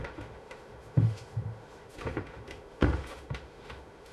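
Raw potatoes set down one at a time on a metal baking tray around a salt crust: several soft knocks a fraction of a second apart, the loudest about three seconds in.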